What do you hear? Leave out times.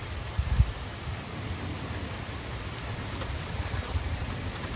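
Heavy rain pouring down in a thunderstorm.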